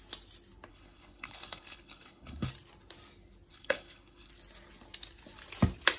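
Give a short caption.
Clear plastic wrap being peeled and torn off a cardboard AirPods Pro box and crinkled in the hands.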